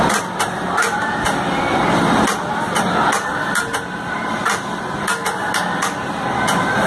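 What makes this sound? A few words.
clicks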